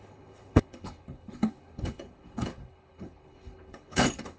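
Handling noises as a wall-hung gas boiler is lifted and set into place: a series of separate knocks and clicks, the sharpest about half a second in, and a longer scraping rustle near the end.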